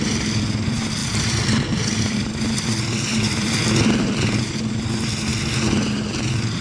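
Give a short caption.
DR Scout walk-behind brush mower's small gas engine running under load as it cuts through tall weeds, its pitch repeatedly dipping and recovering.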